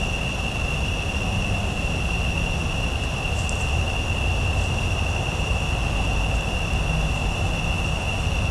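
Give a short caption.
Steady, faint chorus of night insects such as crickets: a continuous high-pitched trill that does not let up.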